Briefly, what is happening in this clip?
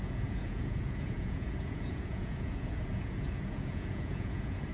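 Car engine and road noise heard from inside the cabin while driving slowly in traffic.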